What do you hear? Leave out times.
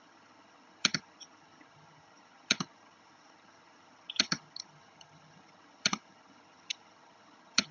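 Computer mouse clicking.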